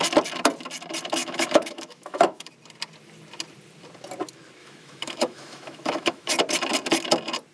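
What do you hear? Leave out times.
Hand socket ratchet clicking in quick runs with short pauses, backing off the fasteners that hold a 1967 Firebird's taillight assembly.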